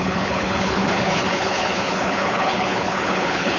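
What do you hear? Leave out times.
Intermodal freight train cars, trailers on spine cars and containers in well cars, rolling past close by with a steady rumble of steel wheels on rail and quick clicking over rail joints.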